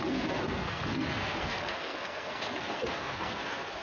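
Water lapping against the hull of a small boat drifting on a fast-running tide, with a few soft knocks and a light rush of wind.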